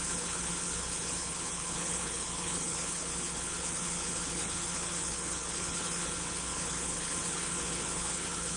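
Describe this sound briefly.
Gas engine of a Wood-Mizer band resaw running steadily, with a high hiss from the band blade, while poplar boards are resawn.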